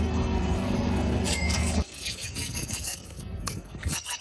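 Car engine idling close by, a steady low hum that cuts off abruptly about two seconds in. It is followed by short clicks and rattles as a small plastic bottle of sprinkles is handled and set down on asphalt.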